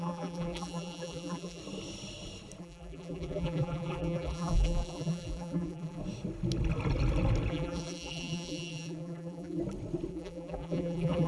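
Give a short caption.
Scuba diver breathing through a regulator, heard through an underwater camera housing.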